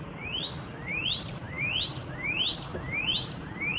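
Male northern cardinal singing a series of clear rising whistled notes, a steady "whoit, whoit" repeated about six times, roughly one and a half notes a second.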